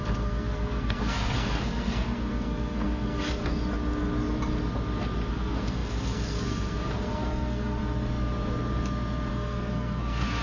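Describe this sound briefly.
Diesel engine of compact earthmoving equipment running steadily under work, with whining tones that come and go and several short bursts of hiss.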